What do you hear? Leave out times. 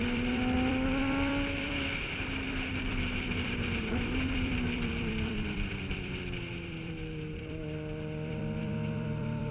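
Sportbike engine under way, heard from the rider's seat with steady wind rush over the helmet.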